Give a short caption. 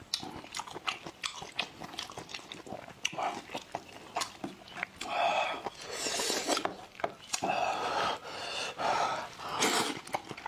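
Close-up eating sounds: noodles slurped from a bowl of hot-pot broth, with wet chewing and many short lip-smacking clicks. Several longer slurps stand out among the chewing.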